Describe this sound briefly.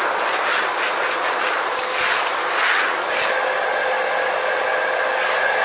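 A canister shop vacuum runs steadily, sucking up dust and cobwebs from the shed floor. Its tone shifts slightly a couple of times as the nozzle is moved.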